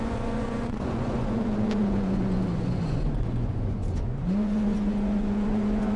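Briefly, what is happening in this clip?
Honda Civic Type R EP3's four-cylinder engine heard from inside the cabin at high revs on track. Its pitch climbs slowly under full throttle.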